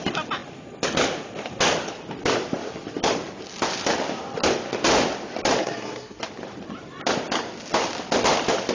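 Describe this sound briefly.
Fireworks going off.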